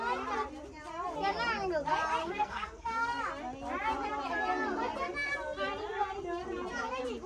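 Children's voices chattering and calling out over one another, several at once, high-pitched and lively.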